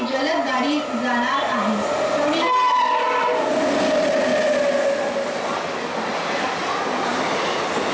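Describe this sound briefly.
A WAP-7 three-phase electric locomotive and its express coaches running through a station at speed.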